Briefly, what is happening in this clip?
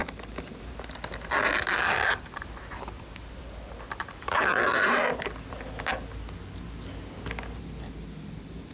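Close handling of plastic and silicone novelty containers: three short rustling scrapes.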